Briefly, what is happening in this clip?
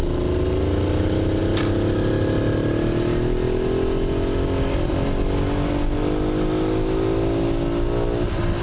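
Rex TT 150cc motorcycle engine running on the road. Its pitch climbs slowly as it gathers speed, levels off, and drops back between runs, several times over.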